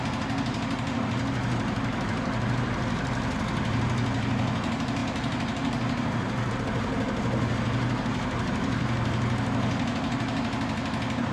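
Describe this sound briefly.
Shop-built Pullmax-style power hammer running steadily, its dies striking rapidly on a sheet of metal being worked through them. The machine has just been tightened up to take out the slop in its ram.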